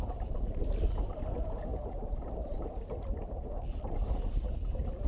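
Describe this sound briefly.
Steady wind buffeting the camera's microphone aboard a small fishing boat on open water, a constant low rumble with faint knocks now and then.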